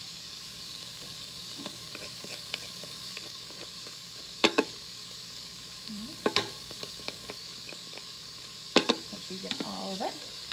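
Diced onion, carrot and celery sizzling steadily as they sauté in oil in an electric pressure cooker's inner pot. Three sharp knocks of kitchen utensils against the pot stand out, with smaller ticks between, and wooden-spoon stirring near the end.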